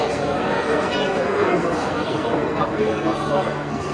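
Background chatter of many people talking at once in a large indoor hall.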